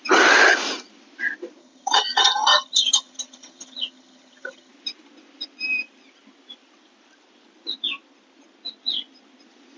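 A ripe mango being sliced with a knife and its halves pulled apart, heard as a loud rustling burst about half a second in and then a cluster of wet crackling clicks. A few short bird chirps follow in the second half.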